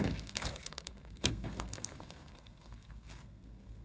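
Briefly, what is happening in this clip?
Glossy slime with foam beads being pressed, kneaded and stretched by hand, giving an irregular run of sharp wet clicks and pops as trapped air escapes.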